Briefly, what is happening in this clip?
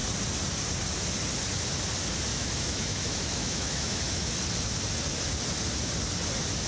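Bridal Veil Falls at Niagara crashing onto the rocks at close range: a loud, steady roar of falling water.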